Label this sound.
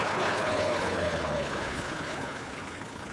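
van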